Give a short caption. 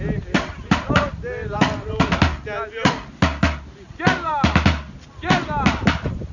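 A military field drum beating a steady marching cadence, sharp rapid strokes, with voices talking in the background.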